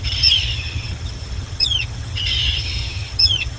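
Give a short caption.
Arctic terns give alarm calls as they mob people on the ground. Short, sharp, hooked calls come in quick succession, mixed with longer harsh rasping cries and a few quick rattles, over a steady low rumble of wind on the microphone.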